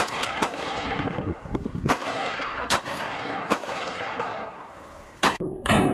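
Rifle shots from a Romanian PSL firing 7.62x54R, about six or seven sharp cracks at uneven gaps of a second or so, each with a short echoing tail.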